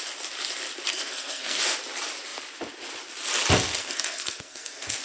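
Rustling and handling noise as a black cotton T-shirt is moved about and spread flat, with a soft bump about three and a half seconds in and another near the end.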